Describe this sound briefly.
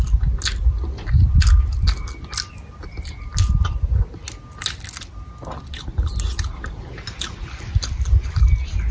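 Close-up chewing and biting of a boiled fertilized duck egg (balut), with many sharp clicks and crackles as eggshell is picked and peeled by hand.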